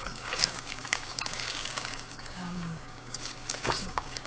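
Close-up crinkling and crackling with scattered sharp clicks: a blood pressure cuff being handled and wrapped around an arm.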